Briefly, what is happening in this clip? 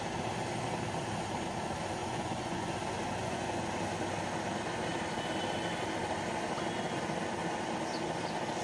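Steady sizzle of batter frying in hot oil in a small iron karahi.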